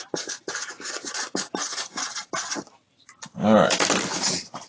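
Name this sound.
pen writing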